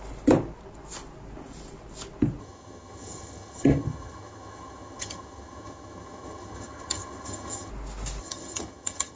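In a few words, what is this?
folding knife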